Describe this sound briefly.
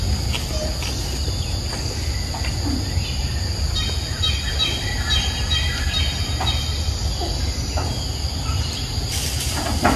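Outdoor ambience: insects trilling steadily at a high pitch, with birds chirping at times over a constant low rumble.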